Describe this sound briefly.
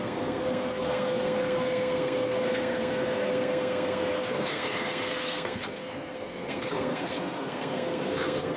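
Automatic garment bagging machine at work: short hisses of air and repeated clicks of its mechanism as it wraps shirts in poly film, over a steady hum and the noise of a large hall.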